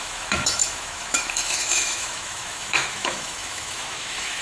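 Fried courgette slices being tipped into a pan of tomato and garlic sauce and stirred in with a wooden spatula. The pan sizzles steadily under the stirring, with several sharp knocks of utensils against the pan.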